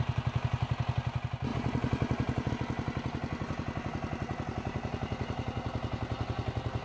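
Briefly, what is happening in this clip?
Kamco power tiller's single-cylinder diesel engine running steadily under load with a rapid, even firing beat as the tiller puddles wet paddy mud.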